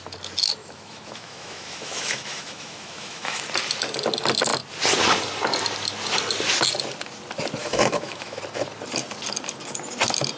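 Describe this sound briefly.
Irregular small clicks, taps and scrapes of hands handling an inline circuit breaker and its soldered wire ends while fitting them into the screw terminals.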